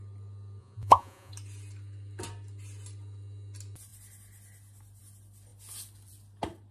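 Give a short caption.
Electric oven switched on with a turn of its control knob, its fan motor starting a steady low hum.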